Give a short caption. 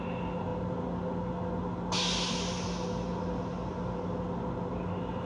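Steady hum of an M7 commuter railcar heard from inside its small restroom.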